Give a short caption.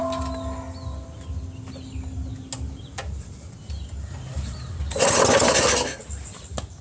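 GX200-type small single-cylinder engine being pull-started after a piston-ring rebuild.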